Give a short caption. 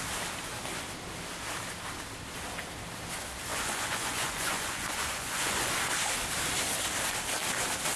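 Necktie being tied around a shirt collar: cloth swishing, sliding and rustling close to the microphone.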